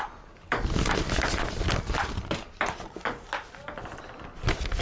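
A run of irregular, sharp clicks and knocks, several a second, with short quiet gaps.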